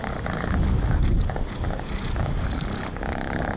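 Kitten purring in repeating cycles while being stroked on the head, with a low rumble swelling about one and a half seconds in.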